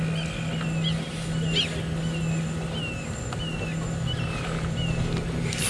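Repeated high, chirping calls from a small animal, each a short curving chirp, about one and a half a second, over a steady low hum. A brief rushing hiss comes near the end.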